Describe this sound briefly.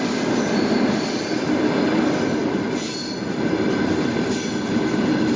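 Freight hopper wagons rolling past close by, a steady noise of steel wheels on the rails with faint irregular clacks. Short high-pitched wheel squeals come in here and there.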